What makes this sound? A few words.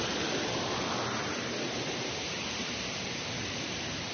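waterfall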